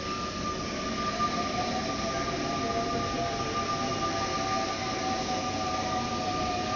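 Paris Métro line 4 MP89CC rubber-tyred train running through the station, a steady rolling noise with a high electric whine and lower tones that rise slightly about one and a half seconds in.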